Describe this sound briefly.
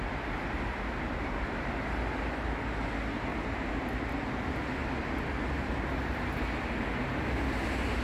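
Steady rumble and hiss of road traffic, continuous and even, with no distinct events.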